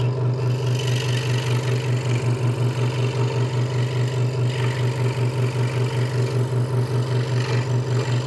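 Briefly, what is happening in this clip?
Hegner Multicut 2S scroll saw running steadily, its blade stroking up and down as it cuts through a thin wooden board. It gives a steady machine hum with a fast, even pulsing, and the higher cutting hiss swells and fades as the wood is fed and turned.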